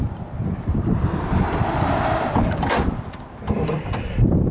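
Wind buffeting the microphone, a low irregular rumble with a hiss that swells and fades, and a single sharp click about three seconds in.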